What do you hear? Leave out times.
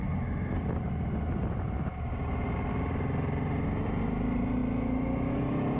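Honda Africa Twin 750 motorcycle's V-twin engine running under way, its pitch rising and falling as the revs change through the bends, over steady wind and road noise.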